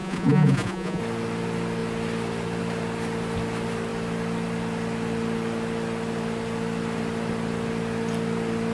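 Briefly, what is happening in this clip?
Steady low hum made of several tones.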